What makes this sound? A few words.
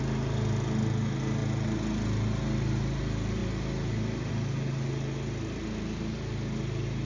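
lawn mower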